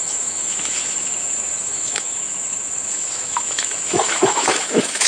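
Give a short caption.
Insects drone steadily on one high, unbroken note across swampy woodland.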